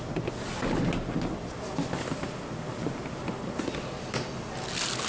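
Sharp knocks and clatter from bakery work, loudest about half a second in, then a short hissing rush near the end.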